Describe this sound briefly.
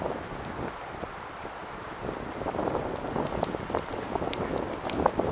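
Wind rushing and buffeting over the camera microphone.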